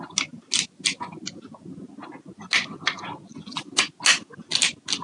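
Irregular sharp metallic clicks, about a dozen, as a full-metal Cybergun Colt M1911 CO2 blowback pistol is handled and its parts are worked.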